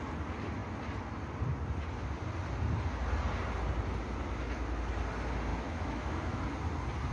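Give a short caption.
Road traffic on a highway alongside.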